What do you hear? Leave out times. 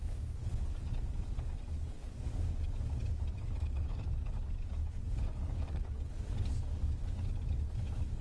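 Steady low rumble of a vehicle driving at road speed, with wind buffeting the microphone.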